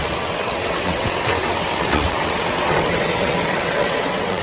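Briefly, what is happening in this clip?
Vacuum cleaner running steadily: an even rushing motor-and-air noise with a thin, constant high whine.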